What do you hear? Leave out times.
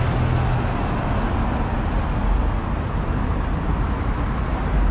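Road traffic.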